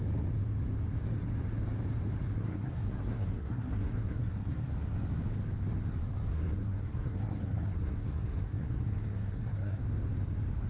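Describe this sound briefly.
A passenger launch's engines running steadily at cruising speed: a constant low drone with the rush of wind and water over it.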